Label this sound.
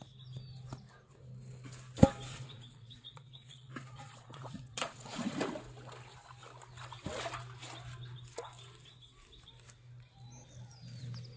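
footsteps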